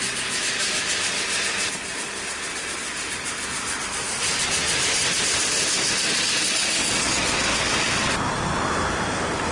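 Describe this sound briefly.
Battery-powered Tomy Trackmaster toy trains running on plastic track, their small electric motors and gears whirring steadily.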